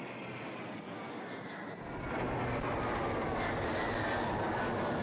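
Jet engines of military aircraft flying over in formation. For the first two seconds the Il-78 tanker and its MiG-29 escorts pass with a faint falling whine. About two seconds in, a louder, steady jet rumble takes over as the Il-80 airborne command post and its two MiG-29 escorts come in.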